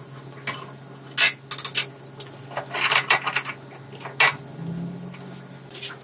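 Metal tools being handled on a steel drill-press vise: a few sharp metallic clicks, a short rattling cluster of clinks midway, and another sharp click near the end, over a faint steady low hum.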